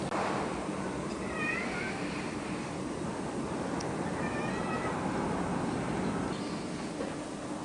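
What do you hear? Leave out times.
Short chirping bird calls, a few in a row, over a steady outdoor hiss.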